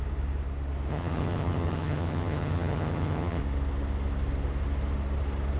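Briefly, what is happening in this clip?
Agusta A109 twin-turbine police helicopter running on the ground with its rotors turning: a steady turbine and rotor drone with a strong low rumble and a few constant tones, no spool-up or lift-off.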